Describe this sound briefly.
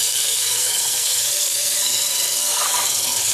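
Wood lathe running while a spinning square wooden blank is fed through a 3/8-inch Veritas dowel maker. The cutter blade shaves it round with a steady, hissing cutting noise over the low hum of the lathe.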